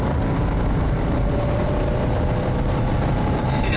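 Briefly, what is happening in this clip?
A Mercedes-Benz CLS 350 CDI's 3.0-litre V6 diesel, heard inside the cabin under hard acceleration with the automatic in drive: a steady low engine drone rising in pitch, mixed with road and wind noise.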